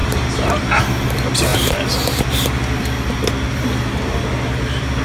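Steady low room hum with a few light clicks and knocks from handling around the cart's engine bay. The sharpest click comes about one and a half seconds in.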